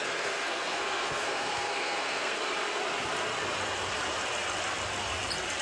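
Steady din of a basketball arena crowd, a continuous wash of many voices and noise at an even level.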